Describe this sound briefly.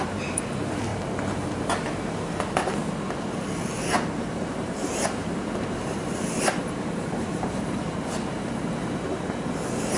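Chalk drawing on a blackboard: sharp taps as the chalk meets the board and short scratchy strokes as lines and small circles are drawn, over a steady room hiss.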